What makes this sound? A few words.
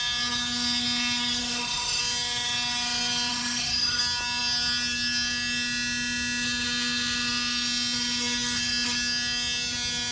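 oscillating tool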